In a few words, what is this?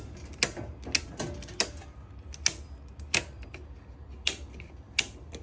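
circuit breaker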